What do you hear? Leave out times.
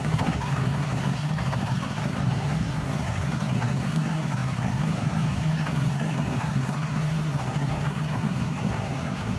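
Nissan RB26 straight-six in a 1000 PS Silvia S15 drift car idling steadily at an even pitch, with two brief dropouts.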